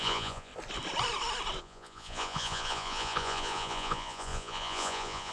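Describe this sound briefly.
A hooked largemouth-sized bass being fought and reeled in on a baitcasting rod and reel.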